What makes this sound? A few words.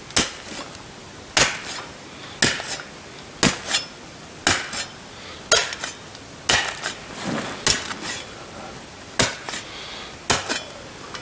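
shovel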